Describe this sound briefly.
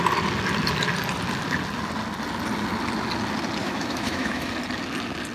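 OO gauge model diesel locomotives running along snowy outdoor track, a steady running noise from their wheels and motors.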